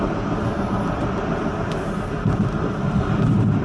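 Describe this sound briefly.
71-931M Vityaz-M low-floor tram running along its track: a steady rumble of wheels on rail and traction drive.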